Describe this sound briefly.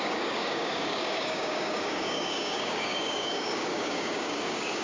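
R142A subway train running into an underground station: loud steady rail and wheel noise.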